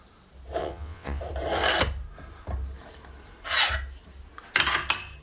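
Steel press tooling being handled: the pressing pin and plates slid and lifted off a crankshaft web on a hydraulic press bed, in a few separate metal-on-metal scrapes with a sharp clink or two near the end.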